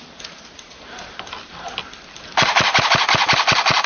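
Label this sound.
airsoft gun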